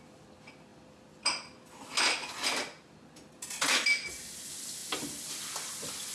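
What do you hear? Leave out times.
A few sharp clatters of a cutting board and utensils being handled.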